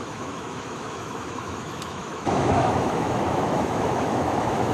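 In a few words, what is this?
stream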